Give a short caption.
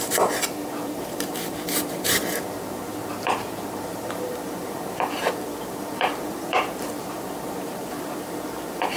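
Chef's knife chopping vegetables on a wooden cutting board: about ten sharp knocks, unevenly spaced.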